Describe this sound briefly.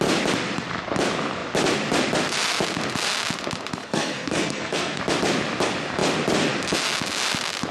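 A 100-shot firework cake firing: a few sharp single reports first.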